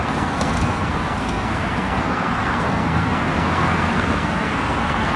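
City street traffic: cars driving past on the road, a steady rumble that swells a little about halfway through.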